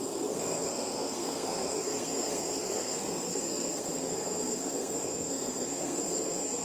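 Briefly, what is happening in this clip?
Brass-nozzled butane gas torch burning with a steady, even rushing hiss.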